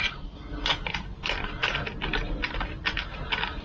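Light, irregular clicking of a ratchet screwdriver, several clicks a second, as it tightens a screw holding a Lambretta scooter engine's stator plate.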